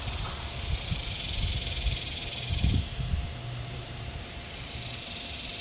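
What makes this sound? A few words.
insects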